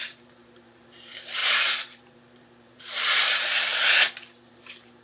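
Daovua Chinese chef knife slicing down through a hanging sheet of paper in three strokes, each a papery rasping hiss: a brief one at the start, a half-second one about one and a half seconds in, and a longer one of over a second about three seconds in. The edge is sharp, cutting the paper through.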